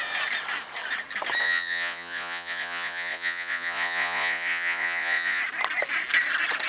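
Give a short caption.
A flock of flamingos honking continuously, many calls overlapping into a steady chatter.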